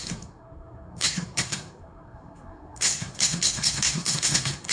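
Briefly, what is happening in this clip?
Remington Standard No. 7 upstrike typewriter being typed on.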